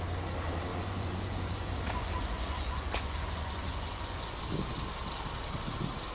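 Subaru Legacy Touring Wagon 2.0i B-Sport's 2.0-litre flat-four boxer engine idling steadily. A few light clicks and taps come near the end.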